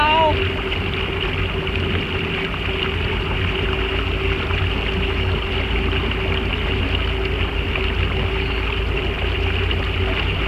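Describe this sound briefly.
A boat's motor running steadily while cruising, a constant low rumble with a steady hum, mixed with wind and water noise.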